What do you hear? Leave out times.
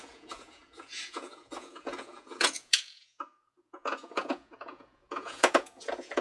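Screwdriver turning screws out of the plastic housing of an old Cricut Expression cutting machine: many small irregular clicks and scrapes of the bit and screws.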